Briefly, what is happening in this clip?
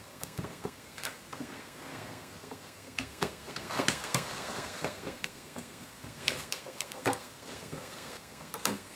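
Handling sounds while a self-adhesive LED tape light is stuck to the underside of a desk: scattered light taps and clicks.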